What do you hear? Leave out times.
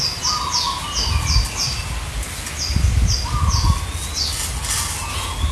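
Birds calling.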